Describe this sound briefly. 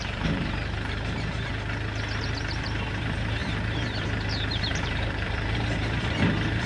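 Farm tractor pulling a trolley along a dirt track, its engine running steadily and growing gradually louder as it approaches.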